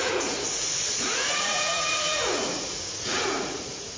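Power air tool run on the underside of a car: a loud hiss of air with a motor whine that spins up, holds steady for about a second, then winds down, followed by a shorter hiss.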